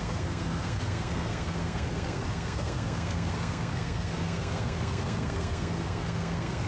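A large container ship passing close by: a steady low drone from the ship over the continuous rushing hiss of its bow wave breaking along the hull.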